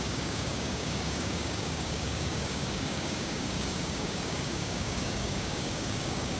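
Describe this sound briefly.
Niagara Cave's 62-foot underground waterfall pouring down a rock chute in the cave: a loud, steady rush of water.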